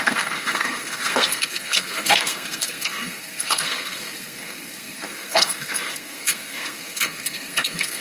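Small clicks and rustles of hands handling thin wires and a small plastic DC power connector, with about a dozen sharp ticks scattered through, the loudest about two and a half and five and a half seconds in.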